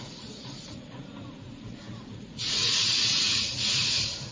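A loud hiss starts about two seconds in and lasts nearly two seconds, with a short break near its middle, over a steady low hum.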